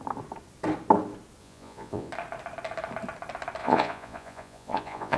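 Backgammon checkers, dice and dice cup being handled on the board: a scattered series of sharp clicks and knocks, with a faint steady hum in the middle.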